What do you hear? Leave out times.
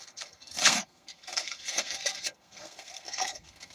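Aluminium foil crinkling and rustling in short, irregular bursts as a foil cover is peeled back by hand, with a few sharper knocks.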